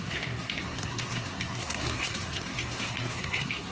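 Plastic bag of shredded carrots crinkling and crackling as it is shaken out into a mixing bowl, in many small irregular crackles.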